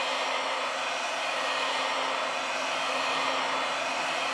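Heat gun blowing hot air steadily onto the back of a phone, heating it to 90 °C: a steady rush of air with a faint low hum underneath. It fades out near the end.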